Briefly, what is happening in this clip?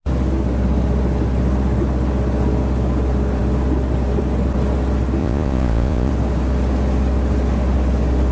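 A powerboat's engine running steadily under way, with water and hull noise, heard from inside the half cabin.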